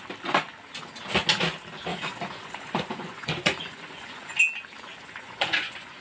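Bagaong fish and green mango slices simmering in a metal wok with a little oil, giving irregular bubbling pops and crackles. A single short, sharp, high clink comes a little past halfway and is the loudest sound.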